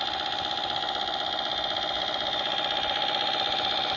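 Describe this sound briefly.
Simulated diesel truck engine running steadily from the sound unit of a radio-controlled Tamiya Knight Hauler, rebuilt as a Mack Titan, while it drives under load.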